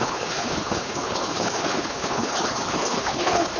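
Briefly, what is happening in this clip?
Steady rain, an even hiss, with faint voices underneath.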